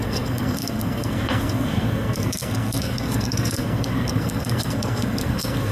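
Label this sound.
screwdriver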